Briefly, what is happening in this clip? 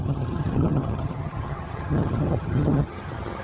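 Wind rushing over the microphone of a camera moving along the road.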